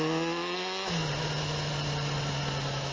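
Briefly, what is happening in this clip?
Kawasaki ZX-9R's inline-four engine through a Remus aftermarket exhaust, accelerating hard through the gears.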